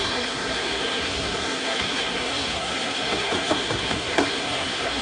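Sunbeam stand mixer running steadily with its dough beaters working stiff bread dough in a metal bowl. A few short scraping strokes come a little past the middle.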